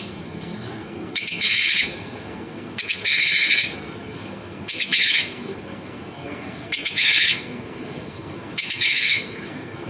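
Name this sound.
leafbird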